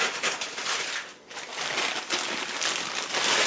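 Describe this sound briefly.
Frozen green beans being shaken out of a plastic freezer bag into a plastic oven bag: plastic crinkling and many small clicks as the frozen beans land on the plastic.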